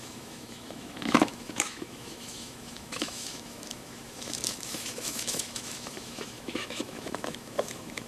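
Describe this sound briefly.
Unboxing a smartphone: a cardboard box handled and opened, with scattered taps and scrapes and crinkling of plastic wrapping as the phone is lifted out.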